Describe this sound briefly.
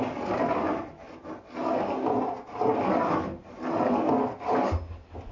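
Rubbing and scraping against wood in repeated strokes.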